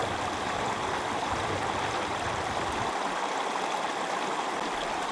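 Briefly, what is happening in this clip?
Small stream rushing steadily over a shallow, rocky riffle.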